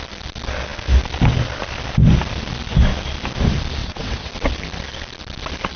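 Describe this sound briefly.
A handful of dull thumps and knocks.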